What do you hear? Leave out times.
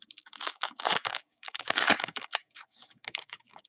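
A foil trading-card pack of Stadium Chrome being torn open and crinkled by hand.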